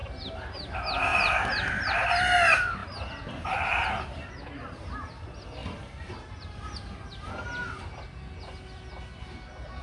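A rooster crowing, one long call about a second in, followed by a shorter chicken call a second later and another faint one near the end, with faint high chirping throughout.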